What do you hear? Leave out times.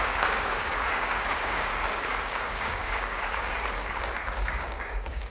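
An audience applauding.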